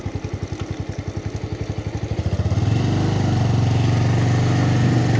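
Motorcycle engine running at low revs with an even, rapid putter. About halfway through it pulls harder and grows louder and steadier.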